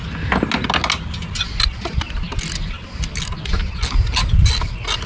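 Socket ratchet clicking in short strokes, loosening a mounting bolt of a motorcycle's rectifier-regulator.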